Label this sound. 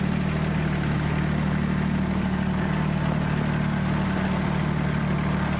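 tractor engine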